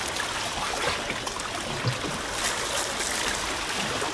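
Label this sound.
waves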